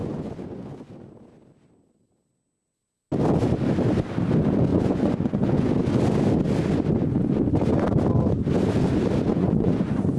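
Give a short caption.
Strong wind blowing across the camcorder's microphone, a loud, dense rushing.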